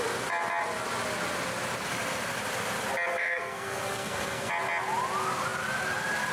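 Police motorcycle sirens: three short, horn-like blasts, then near the end a siren wail rises and holds high, with a second wail rising behind it.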